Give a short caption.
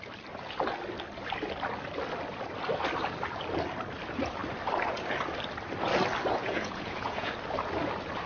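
Water sloshing and splashing around the legs of a person wading through a river while paying out a floating net.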